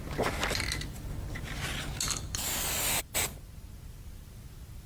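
Aerosol spray can hissing in one spray of about three-quarters of a second that cuts off sharply, then a brief second puff. Before it come a few small clicks and rattles, with one sharp click just before the spray.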